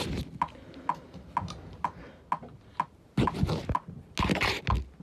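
Online metronome on a phone ticking at 126 beats per minute, about two short clicks a second. Handling noise as the phone is set down at the start, and louder rustling and bumps about three and a half to four and a half seconds in.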